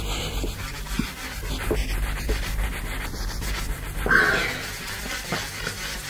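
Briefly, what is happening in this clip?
A cloth wetted with WD-40 rubbed back and forth over an engraved metal plate, wiping off the blacking. The rubbing is faint and uneven.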